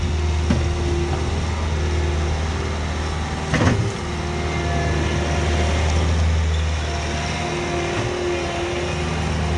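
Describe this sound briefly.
Diesel engine of a compact loader or tractor running steadily while working.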